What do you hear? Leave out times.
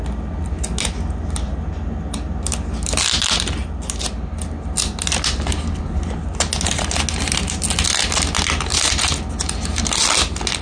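Foil Pokémon card booster pack wrapper being crinkled and torn open by hand, with the light clicks of cards being handled. It goes in scattered crackles.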